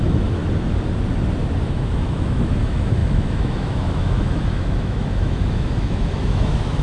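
Steady low rumble of wind buffeting a GoPro Hero5 action camera's microphone on a moving bicycle, with road noise blended in.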